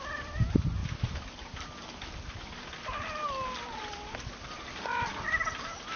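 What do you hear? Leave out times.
Domestic cats calling during mating.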